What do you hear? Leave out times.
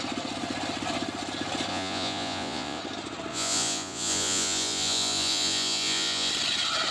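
Homemade engine-driven circular saw bench ripping teak boards. The blade gives a high-pitched cutting noise over the steady engine.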